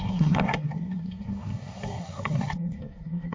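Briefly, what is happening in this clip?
Deep, muffled underwater rumble picked up by a dive camera, with a few bursts of scuba regulator breathing and exhaust bubbles.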